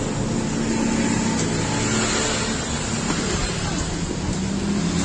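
National F560A1 industrial ceiling fan running, with a steady low hum under an even rush of air. The hum grows louder near the end.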